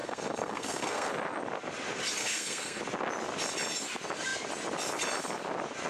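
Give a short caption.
Freight train tank cars rolling past, steel wheels clattering on the rails.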